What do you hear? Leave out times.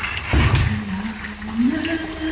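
A voice humming a slow tune in held notes.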